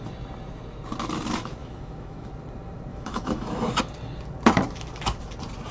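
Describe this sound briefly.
Hands handling a cardboard box on a tabletop: scattered rustles, taps and light knocks.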